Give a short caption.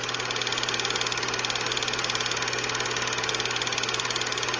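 8mm film projector running steadily: the motor whirs while the film clatters and clicks quickly and evenly through the mechanism.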